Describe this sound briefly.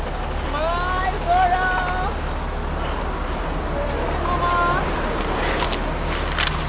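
City street noise: road traffic with a steady low rumble, and people's voices around.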